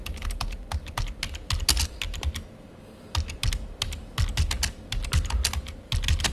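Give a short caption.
Typing on a computer keyboard: quick runs of key clicks.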